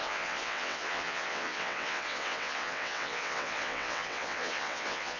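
Large audience clapping steadily in sustained applause.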